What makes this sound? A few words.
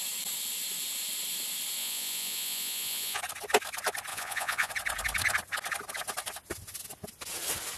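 hand tools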